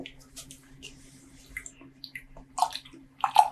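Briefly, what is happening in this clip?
A man sipping beer from a glass and swallowing: small wet mouth and liquid sounds and light clicks.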